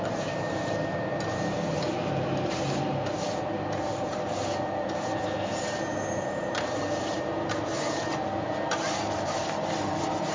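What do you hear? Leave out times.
Irregular rubbing and scraping strokes in a bakery, over the steady hum of running machinery.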